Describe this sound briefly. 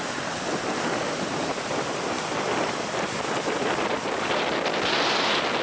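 Wind buffeting the microphone over a steady rush of churned water from a departing car ferry's propeller wash.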